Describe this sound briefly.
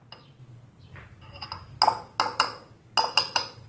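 Metal spoon clinking and scraping against a ceramic bowl while oatmeal is stirred.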